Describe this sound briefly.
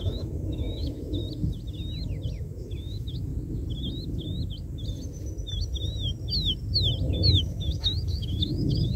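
Small birds chirping and twittering, a steady stream of short high calls.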